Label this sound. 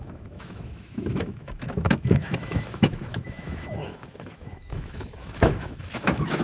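pickup truck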